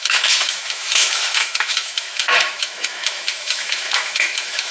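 Seasoning being shaken from a shaker onto sliced sweet potatoes: a run of light ticks, settling to about three a second, with one louder knock about halfway through.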